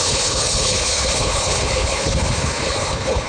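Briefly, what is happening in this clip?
Double-deck electric commuter train running past on the rails and moving away.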